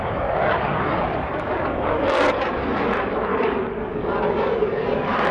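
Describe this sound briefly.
Jet noise from a Eurofighter Typhoon's two Eurojet EJ200 turbofans as it flies a display manoeuvre overhead.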